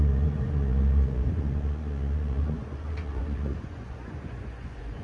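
Ferry engine droning steadily over a rush of wind and water; the drone drops away about two-thirds of the way through, leaving the rushing noise.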